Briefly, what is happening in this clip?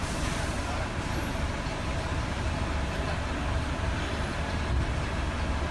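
Low engine and road rumble of a London double-decker bus, heard from inside on the upper deck.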